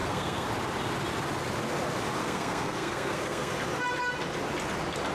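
Street traffic noise, mostly motorbikes passing, with a short horn toot about three and a half seconds in.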